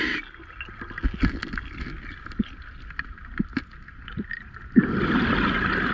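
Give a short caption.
Open-circuit scuba diver breathing at depth.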